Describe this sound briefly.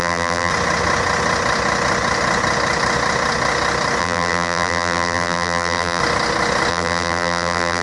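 Scania K113 coach's rear-mounted six-cylinder diesel running steadily at idle with its engine hatch open.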